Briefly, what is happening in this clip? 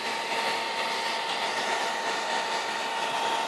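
Hand-held hair dryer blowing steadily, with a fixed whine from its motor, heating decal glue so the stickers can be peeled.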